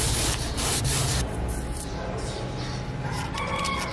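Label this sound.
cloth wiping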